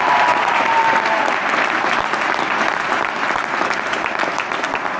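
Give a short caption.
Theatre audience applauding.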